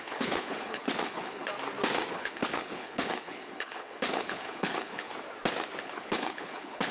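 Aerial fireworks bursting overhead: a quick, irregular run of sharp bangs, about two a second.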